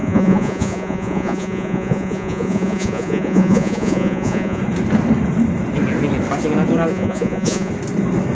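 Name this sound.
train horn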